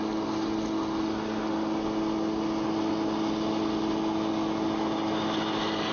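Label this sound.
motorboat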